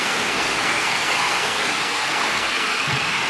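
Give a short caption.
Heavy rain falling on a roof, a steady loud hiss.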